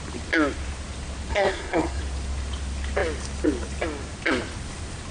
Cornwall, VT, USA - Frog pond
Late evening bullfrogs around a large landscaped pond.